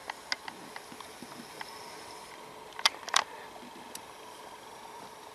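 Scattered sharp clicks and knocks over a faint steady hiss, with two louder knocks close together about three seconds in.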